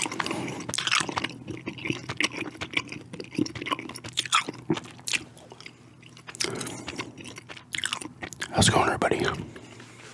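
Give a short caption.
Gum being chewed right up against a microphone.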